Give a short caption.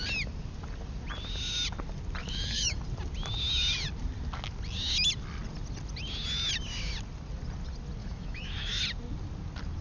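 Eurasian coots calling.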